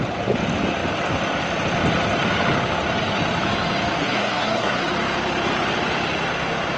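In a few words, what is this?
tractor engine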